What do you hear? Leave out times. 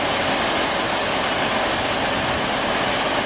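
Circular sawmill machinery running: the head saw and carriage make a steady mechanical din.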